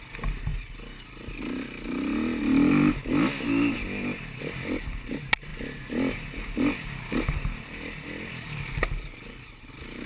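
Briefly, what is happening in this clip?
Enduro dirt bike engine revving up and dropping off again and again as it is ridden over a rough dirt trail.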